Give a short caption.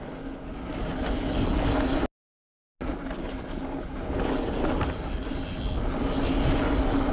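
Mountain bike ridden hard along a dirt singletrack: tyres rolling and rattling over the trail with wind rumble on the microphone and a steady low hum throughout.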